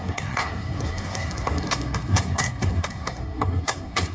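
Knife chopping grass on a cutting board: a run of quick, sharp knocks, several a second, that thin out in the middle and pick up again near the end.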